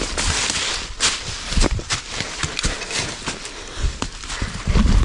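Footsteps pushing through dense forest undergrowth, an uneven crunching of leaves and twigs with branches brushing past. A louder low thud comes just before the end.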